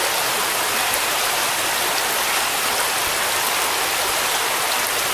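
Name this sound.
waterfall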